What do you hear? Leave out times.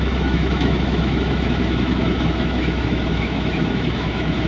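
A mustard-threshing machine and the engine that drives it, running steadily under load with a constant hum and clatter and no change in pace.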